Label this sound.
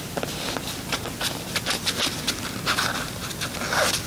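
small pet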